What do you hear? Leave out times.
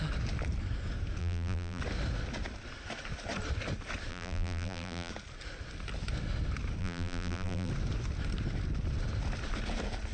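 Bulls Wild Mojo 3 mountain bike descending a dirt forest singletrack at race speed: tyres rumbling over dirt and roots with a steady clatter of knocks and rattles from the bike, and wind buffeting the action-camera microphone.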